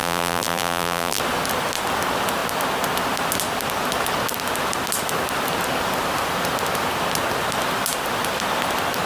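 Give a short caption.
Wood campfire crackling with many sharp pops over the steady rush of river water.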